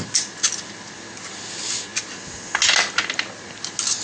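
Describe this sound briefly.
Brass .22 Hornet cases clinking and an RCBS hand priming tool clicking as cases are handled, set into the shell holder and primed. Scattered sharp clicks.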